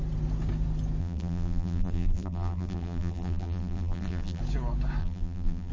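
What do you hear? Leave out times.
UAZ truck's engine running steadily, heard from inside the cab as it drives along a bumpy forest track.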